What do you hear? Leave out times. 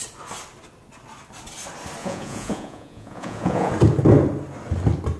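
Cardboard box and packaging being handled while a small flat-screen TV is unpacked: rustling and scraping with scattered knocks and thuds.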